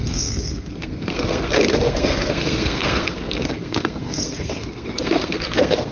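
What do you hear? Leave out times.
Rice being scooped with a cup from a woven plastic rice sack: the sack crinkles and rustles continuously, with four short hisses of grains pouring.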